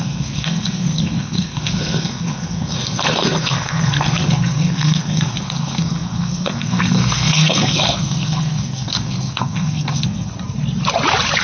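Footsteps rustling and swishing through tall grass and weeds, irregular, with louder brushes about a third of the way in and again past the middle, over a steady high insect buzz.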